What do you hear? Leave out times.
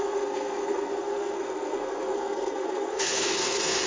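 A steady hum under a hiss.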